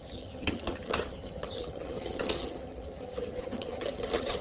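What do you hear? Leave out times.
Kitchen knife filleting a garfish on a wooden chopping board: quiet slicing and scraping along the fish, with scattered clicks and knocks of the blade and hands on the board.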